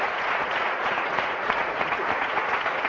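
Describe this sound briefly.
An audience applauding, many hands clapping steadily with no break.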